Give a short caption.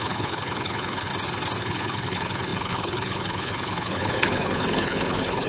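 Heavy construction machine's diesel engine idling steadily.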